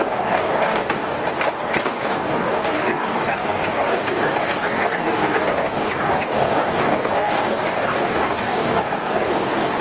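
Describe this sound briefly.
A 15-inch narrow-gauge passenger train running along the track, heard from aboard a carriage: a steady rumble and rattle of wheels on rail with frequent clicks.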